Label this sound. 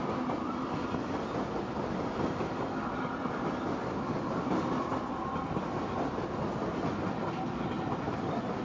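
train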